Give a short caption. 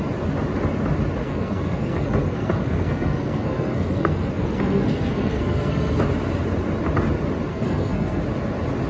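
New York City Subway R160A-2 car running on the line, its rumble building steadily as the train picks up speed.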